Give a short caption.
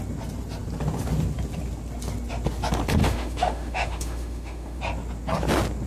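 A poodle and a Yorkshire terrier panting excitedly as they greet their owner, with scattered sharp knocks and rustling close to the microphone.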